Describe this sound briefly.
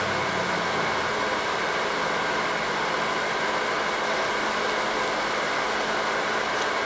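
Steady background hum and hiss of room tone at an even level, with no distinct fabric rustles or other events standing out.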